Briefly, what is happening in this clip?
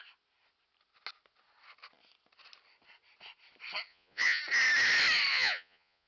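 A baby screaming with excitement.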